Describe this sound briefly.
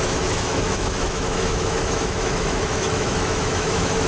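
John Deere 5405 CRDI tractor's common-rail diesel engine running steadily under load, driving a Shaktiman Tusker rotary tiller through banana stalks, with a steady hum running through the noise.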